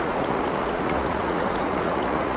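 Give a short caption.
Shallow river water rushing and splashing over stones in a riffle: a steady, even rush of moving water.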